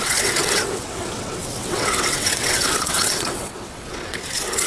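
Spinning reel being cranked in three short spells, its gears whirring and clicking as a hooked fish is reeled in on a bottom rig.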